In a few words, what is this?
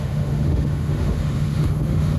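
truck engine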